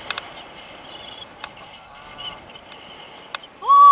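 Steady wind noise on the microphone of a tandem paraglider in flight, with a few sharp clicks. Near the end the passenger gives a short, loud yell that holds a high pitch and then falls.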